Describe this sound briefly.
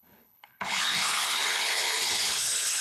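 Miter saw (chop saw) cross-cutting strips from a glued-up cherry and maple hardwood panel.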